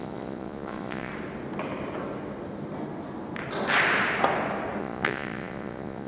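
Pool cue striking the cue ball, followed by a short swell of noise as it runs up the table, then two sharp clicks of pool balls colliding under a second apart.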